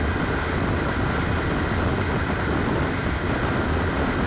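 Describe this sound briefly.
Loud, steady wind rush and road noise on a helmet-mounted camera riding pillion on a BMW R1200GS motorcycle at highway cruising speed, with the bike's engine running underneath.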